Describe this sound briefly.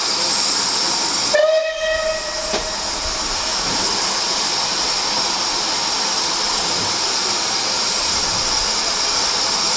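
Steam locomotive No. 34027, a rebuilt Southern Railway West Country class Pacific, hissing steadily as it moves slowly.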